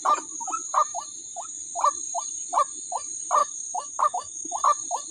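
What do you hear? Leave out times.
White-breasted waterhen calls.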